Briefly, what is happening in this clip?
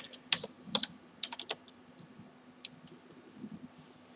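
Typing on a computer keyboard.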